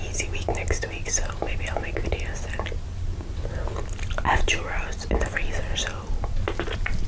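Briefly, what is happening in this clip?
A woman whispering close to the microphone, with wet mouth clicks and soft chewing sounds between the whispers.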